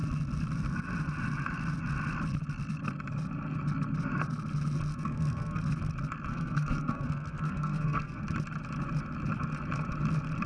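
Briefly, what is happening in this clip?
Steady, loud rumble of wind and trail noise on an action camera riding along on a mountain bike: air rushing over the microphone together with the tyres rolling over dirt and grass.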